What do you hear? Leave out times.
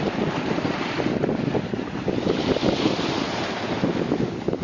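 Strong wind buffeting the microphone, with small waves washing onto a sandy shore underneath.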